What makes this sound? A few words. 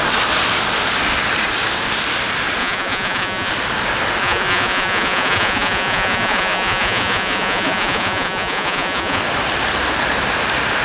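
rain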